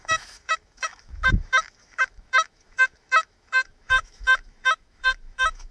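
Metal detector beeping over a buried metal target: about twenty short, identical pitched beeps at an even pace of roughly three a second.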